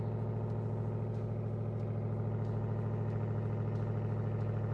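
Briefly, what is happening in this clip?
Ram TRX's supercharged 6.2-litre V8 running at a steady, unchanging pitch.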